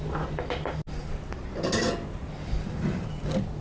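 Small metallic clicks and taps from handling an alligator clip and its wire, then a short rustle about two seconds in, over a faint steady low hum.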